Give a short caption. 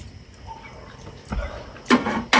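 Stainless steel bowls and eating utensils clinking against each other and a grill pan in several short clatters.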